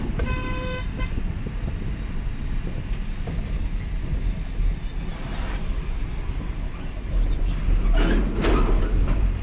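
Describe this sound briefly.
A truck engine runs with road noise as the vehicle drives slowly on a rough road.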